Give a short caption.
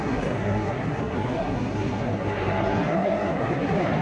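Airbus A340-600 with its four Rolls-Royce Trent 500 turbofans flying low overhead in a banking flypast.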